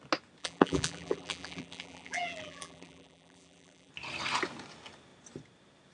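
A house cat meows once, a short call falling slightly in pitch, about two seconds in. Around it are a run of sharp clicks and knocks early on and a brief burst of rustling about four seconds in.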